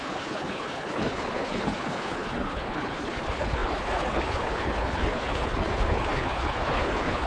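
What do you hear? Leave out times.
Rushing creek water, a steady hiss that slowly grows louder.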